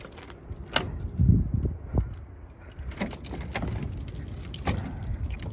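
Scattered light clicks and rattles, with a few soft thumps, as a hand handles the broken plastic of a smashed headlight and front bumper.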